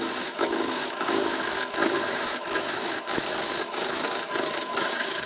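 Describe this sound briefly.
Wood lathe turning a large log while a turning tool cuts into the spinning wood: continuous rough scraping and shaving noise with rapid, repeated clicks as the tool bites the uneven surface.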